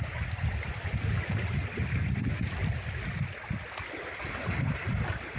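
Small waves on a river lapping and washing over a pebble shore. Under it runs an irregular low rumble of wind on the microphone.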